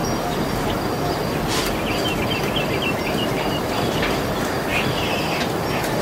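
Outdoor background noise with a faint steady high tone, and small birds chirping in two short runs in the middle.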